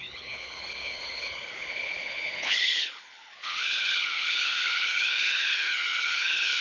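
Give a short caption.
iFlight Green Hornet cinewhoop quad's motors and ducted props whining.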